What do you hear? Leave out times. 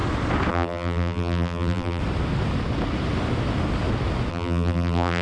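Steady wind buffeting the microphone of an action camera moving along a road.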